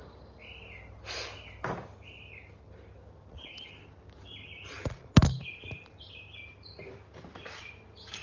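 A small bird chirping repeatedly in short, irregular chirps, over knocks and rubbing from a phone being handled and set down, with one sharp thump about five and a half seconds in.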